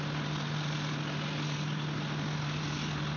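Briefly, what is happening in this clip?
Steady low machine hum with a constant wash of noise behind it.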